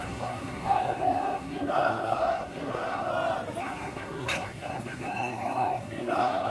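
Protesting crowd chanting slogans in call and response: one man shouts out a line and the crowd answers with a loud massed shout, about three times.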